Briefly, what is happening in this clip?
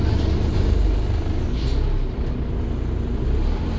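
Scania N230UD double-decker bus heard from inside the lower deck, its five-cylinder diesel pulling away from a stop and running on at speed. A low engine rumble runs under a whine that climbs in pitch several times as the bus gathers speed, with a few brief rattles from the body.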